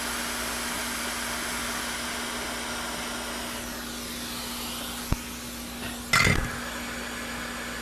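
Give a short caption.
Steady airy hiss of a hot-air rework station blowing onto a burnt, shorted component on a laptop motherboard to desolder it, over a low steady hum.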